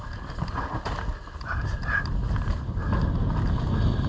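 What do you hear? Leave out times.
Mountain bike descending a dirt forest trail, heard on an action camera: a steady rush of wind on the microphone over the rumble of knobby tyres on dirt, with frequent short rattles and knocks from the bike as it rides over roots and bumps.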